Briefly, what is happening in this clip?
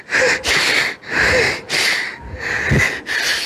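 A man sobbing during prayer recitation.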